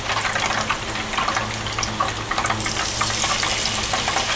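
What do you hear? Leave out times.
Battered leaves deep-frying in a pan of hot oil.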